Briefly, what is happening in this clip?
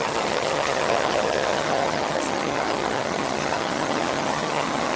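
Running water of a stream, a steady rush without a break.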